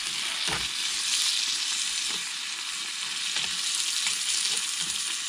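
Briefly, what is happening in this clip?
Rice and meat sizzling in a frying pan on a camping gas stove: a steady high sizzle, with the short scrapes and clicks of a spoon stirring it in the pan.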